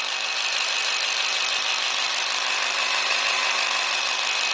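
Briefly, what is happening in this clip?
Classic Army M132 airsoft microgun's electric motor spinning the barrel cluster.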